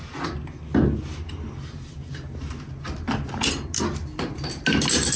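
Metal clicking and scraping as a hook-type cotter pin puller works a cotter pin out of an elevator brake shoe's pivot pin, with a dull knock about half a second in and the loudest cluster of scraping clicks near the end. A steady low hum runs underneath.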